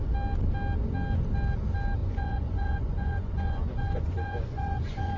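Car's passenger seatbelt reminder chime beeping quickly, about three short beeps a second, over the low rumble of the moving car in the cabin. It is warning that the passenger's seatbelt is unbuckled.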